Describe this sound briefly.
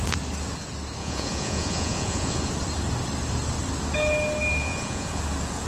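A Long Island Rail Road diesel commuter train standing at the platform with a steady low rumble, its air brakes letting out bursts of hiss: a short one.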